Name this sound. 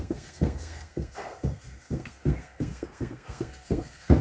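rag wiping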